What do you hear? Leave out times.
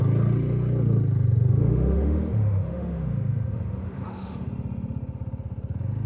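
Motorcycle engine running under way.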